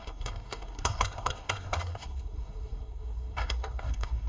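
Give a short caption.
Screwdriver and screws clicking and tapping on the plastic bottom case of an Acer laptop as its screws are undone and handled, with rustling of hands on the case between the clicks.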